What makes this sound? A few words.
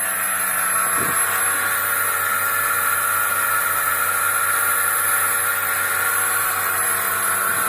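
vacuum pump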